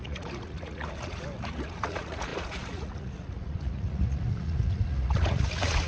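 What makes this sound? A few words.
fish splash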